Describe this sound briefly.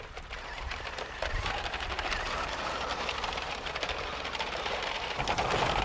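Bruder plastic toy trucks rolling over rough paving stones.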